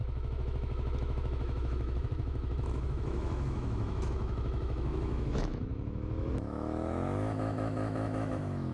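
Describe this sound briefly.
Honda motorcycle engines on a sandy dirt track, revving up and falling away several times in long sweeps of pitch.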